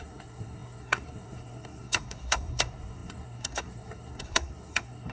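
About a dozen sharp, irregular clicks and taps as a hand and a thin metal tool knock against the plastic and metal housing of a Homelite chainsaw that is not running, over a steady low background rumble.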